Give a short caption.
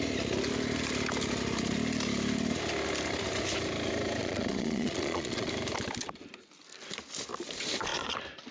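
Beta X-Trainer 300 two-stroke dirt bike engine running at low speed.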